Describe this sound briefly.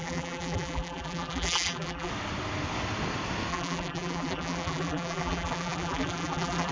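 Motorcycle being ridden on the road: engine running under wind and road noise.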